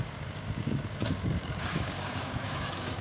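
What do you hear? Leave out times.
Mahindra 415 diesel tractor engine running steadily.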